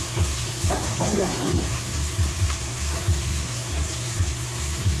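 Ground meat sizzling as it sautés in a pot, a steady frying hiss, with a short bit of voice about a second in.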